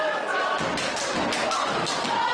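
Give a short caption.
A step team stomping and clapping in unison, a run of sharp thuds throughout, with loud voices shouting and chanting over the beat.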